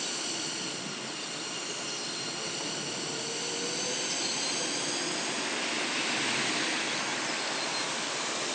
Walking Holme Phasing
Panning a parabolic mic over the reservoir and outflow.
Holme, Kirklees, UK, April 2011